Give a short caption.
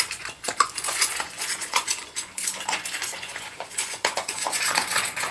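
Two dogs eating dry kibble from a stainless-steel bowl: irregular crunching, and clinking of kibble and teeth against the metal bowl.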